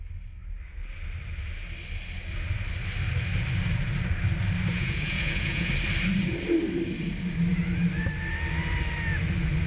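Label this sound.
wind noise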